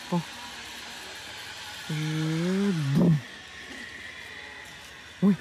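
A person's drawn-out vocal sound: a low held note just under a second long that drops in pitch and ends in a sharp knock, over steady outdoor background. A faint high whine follows for about two seconds.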